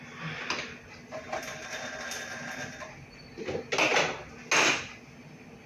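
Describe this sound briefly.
Dishwashing at a kitchen sink.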